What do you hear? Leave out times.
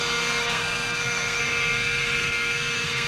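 Tuned 70cc two-stroke Minarelli scooter engine (2Fast cylinder, HK expansion exhaust) held at high revs under full throttle, a steady high-pitched wail.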